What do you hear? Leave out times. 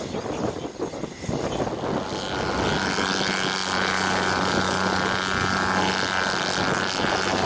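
Cessna 208 Caravan single-engine turboprop taxiing, its propeller and turbine giving a steady droning hum.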